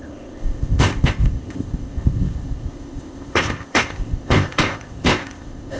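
Seven sharp impacts at irregular intervals, mostly in pairs, the last the loudest, over a steady low hum.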